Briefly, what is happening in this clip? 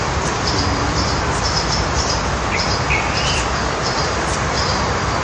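Outdoor pond-side ambience.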